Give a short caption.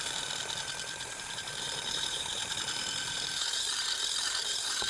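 Handheld electric whisk mixer running steadily in a steel pot, churning flour and water into batter, with a high motor whine.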